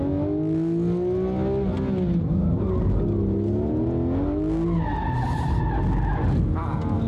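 Porsche GT3 RS's naturally aspirated flat-six heard from inside the cabin, its revs climbing through the first two seconds and again up to about five seconds in. From about five seconds in the tyres squeal for under two seconds.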